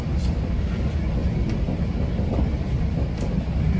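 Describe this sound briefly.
Steady low rumble of a GO Transit bilevel passenger coach running at speed, heard on board, with a few faint clicks from the wheels or fittings.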